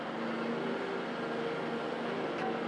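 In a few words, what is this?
excavator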